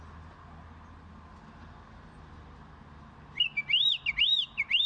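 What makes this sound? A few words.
bulbul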